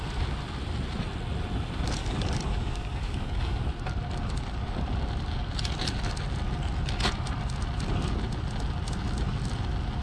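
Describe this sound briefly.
Road bicycle rolling along an asphalt road, heard through a bike-mounted camera: steady wind and tyre rumble on the microphone.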